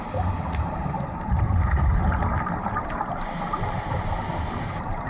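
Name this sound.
scuba bubbles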